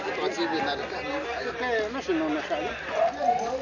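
A group of people chatting, several voices overlapping at once with no single speaker standing out.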